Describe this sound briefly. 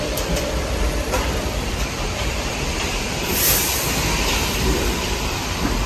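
R46 subway train pulling out of the station and gathering speed past the platform: a steady low rumble of wheels on rail, with a few sharp clicks at rail joints.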